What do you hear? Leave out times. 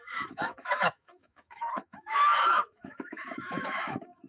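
A flock of domestic geese calling while they feed, with short calls and honks coming irregularly and overlapping.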